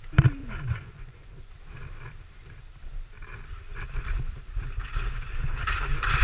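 Wind buffeting the microphone over the hiss of skis sliding on snow; the ski hiss swells loud over the last two seconds.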